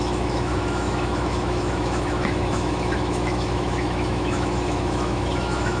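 Aquarium air bubbles rising and popping, with small drips and trickling at the water surface, over the steady hum of the tank's running equipment.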